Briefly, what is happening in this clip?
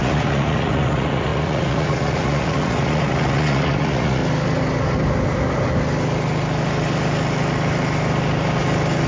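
Murray riding lawn mower's engine running steadily at speed as the mower drives along pavement at about 13 mph.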